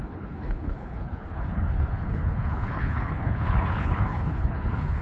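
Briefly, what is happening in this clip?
Road traffic on the bridge.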